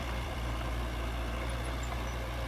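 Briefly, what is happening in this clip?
Heavy diesel engines of a dump truck and bulldozer running steadily with a low rumble.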